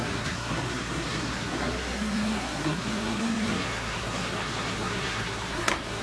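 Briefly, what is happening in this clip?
Cars driving past on a wet track, led by a red Renault Clio RS hatchback. The engines hold fairly steady revs.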